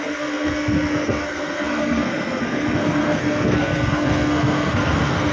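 Electric locomotive hauling a container freight train past at low speed: a steady electrical hum that drops in and out, over the uneven low rumble of the wagons on the rails, growing a little louder toward the end.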